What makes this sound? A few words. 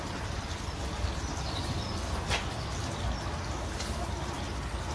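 van door trim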